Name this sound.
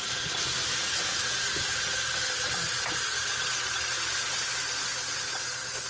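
lathe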